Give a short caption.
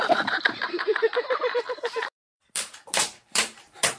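A child's voice over rustling.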